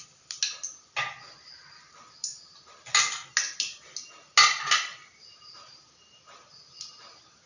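Steel kitchen utensils clattering: a wire strainer and spoon clinking and knocking against a steel bowl and the wok rim, a quick run of sharp clinks over the first five seconds, then only a few faint clicks.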